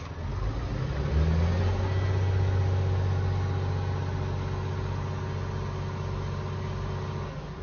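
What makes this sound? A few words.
bulldozer engine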